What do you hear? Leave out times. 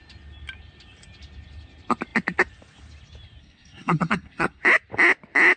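Hand-blown mallard duck call.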